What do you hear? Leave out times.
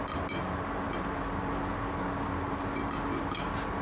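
Popcorn popping in a covered frying pan with a glass lid.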